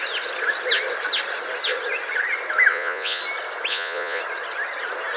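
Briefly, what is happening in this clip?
Bush soundscape: a steady high insect drone under many short, falling bird calls.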